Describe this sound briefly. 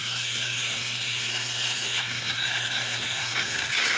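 Battery-powered toy train running on plastic track.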